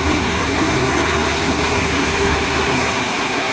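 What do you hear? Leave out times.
Steady engine hum of a Jeep Renegade Trailhawk running as it creeps backwards down the steel ramp of a car-transporter truck.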